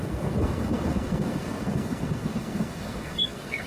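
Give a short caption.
Rain and thunder: a steady hiss of rain under a low rolling rumble of thunder.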